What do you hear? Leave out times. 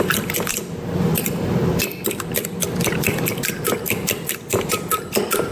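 Raw eggs being beaten with a metal fork in a glass bowl: rapid clicking of the fork against the glass.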